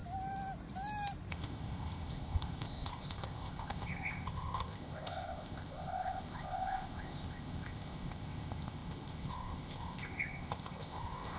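Short, arching animal calls, given two or three at a time with pauses between.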